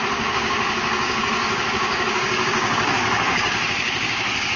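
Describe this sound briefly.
8 HP Honda engine running steadily under the load of belt-driven alternators, fed gasoline and hydrogen gas from HHO dry cells together.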